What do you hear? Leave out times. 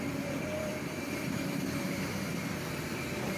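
Caterpillar 385C hydraulic excavator running under load, its diesel engine rumbling steadily with a hydraulic whine that wavers in pitch as the boom works the bucket in the water. A few sharp knocks and clanks break through.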